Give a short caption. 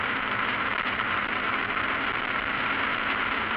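Mazda MX-5 race car at speed, heard from inside the cockpit. The engine note rises and falls through the corners beneath a steady, loud rush of wind and road noise.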